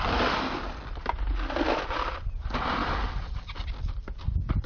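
Loose gravel pouring out of a tipped bucket and rattling down through a crawl-space vent, in two runs of a second or two each.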